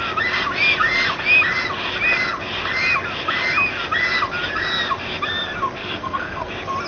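A pair of black storks giving their greeting call at the nest: a long, steady series of short, arched whistled notes, about two or three a second.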